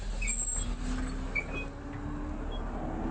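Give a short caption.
Bus engine rumbling.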